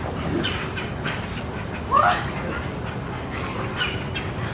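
A boxer dog gives one short, rising whine about two seconds in, over faint scattered rustling.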